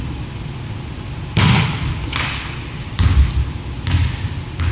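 A volleyball bouncing on a wooden gym floor: one loud bounce about one and a half seconds in, then about four weaker bounces spaced under a second apart.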